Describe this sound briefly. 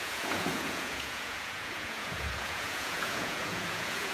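Continuous splashing and churning of water from swimmers' strokes and kicks in an indoor pool hall.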